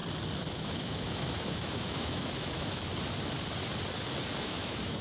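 1999 GMC Sierra pickup driving hard on the road: a loud, steady rush of wind and road noise with the engine running underneath. The rush briefly drops away near the end.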